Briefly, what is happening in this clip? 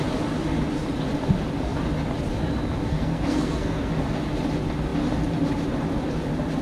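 Wheels of a rolling suitcase running over a hard terminal floor.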